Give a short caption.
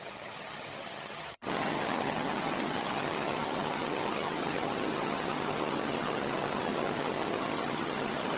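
Yosemite Creek rushing down a granite channel in whitewater rapids, a steady, even noise of water.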